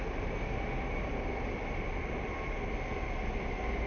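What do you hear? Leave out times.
Madrid Metro 5000-series (4th subseries, CAF) electric metro car running along the tunnel, heard from inside the car: a steady rumble of wheels on rail under a high whine that drifts slowly up and down in pitch.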